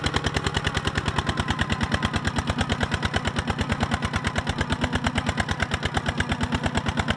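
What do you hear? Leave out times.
Two-wheel walking tractor's single-cylinder diesel engine running with rapid, even chugging.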